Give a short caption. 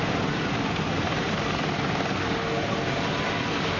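Several military helicopters, including an AH-1 Cobra and OH-6s, flying low past as a steady rotor and turbine drone.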